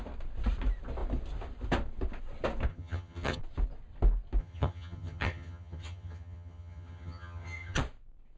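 Thumps and knocks of several people climbing out of the back of an ambulance. Near the end, the ambulance's rear doors are slammed shut twice, about a second and a half apart.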